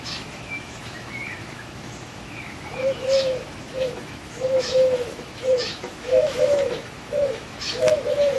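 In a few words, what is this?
dove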